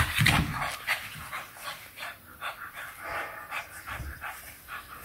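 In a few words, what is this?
dog panting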